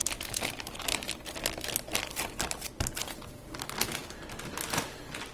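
Clear plastic bag crinkling and rustling in irregular crackles as a slab of raw beef is worked into it and the bag is handled.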